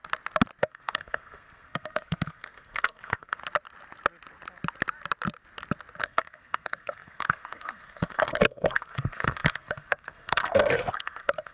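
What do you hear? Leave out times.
Heavy typhoon rain striking the water surface right at a microphone held at the waterline: a dense, irregular patter of sharp drop impacts.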